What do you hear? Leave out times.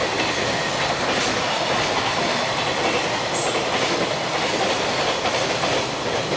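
Container wagons of a freight train rolling past at speed, wheels clattering over rail joints with some squeal.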